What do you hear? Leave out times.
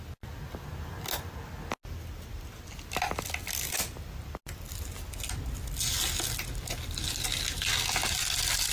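Stretchy special-effects makeup being peeled and pulled off skin, a sticky crackling tearing sound that comes in long stretches. A few sharp clicks stand out.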